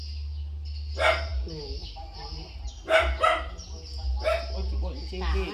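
A puppy barking and yelping in short bursts, about four times, over a steady low hum.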